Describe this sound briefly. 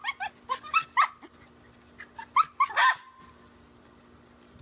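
Dachshund barking excitedly in quick runs of high, sharp yaps at a lizard hidden in a shrub.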